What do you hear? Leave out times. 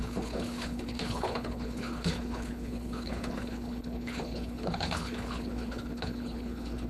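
Spoon stirring a thick tomato-based stew in a pot: wet sloshing and squelching, with scattered light knocks of the spoon against the pot, over a steady background hum.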